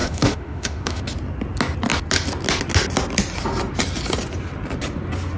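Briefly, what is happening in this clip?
Stiff paperboard of an instant-noodle cup and its die-cut paper wing sleeve being handled and folded out.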